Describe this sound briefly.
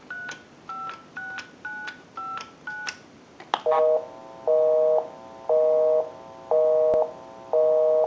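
Touch-tone keypad of a Northern Electric three-slot payphone dialing a number.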